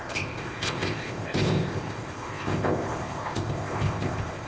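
Knocks and clatter of workers dismantling and moving wooden store display tables over a steady background rumble. The loudest is one sharp bang about one and a half seconds in.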